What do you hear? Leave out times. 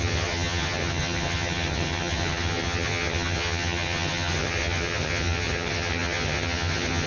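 Outdoor ambience: a steady rushing hiss.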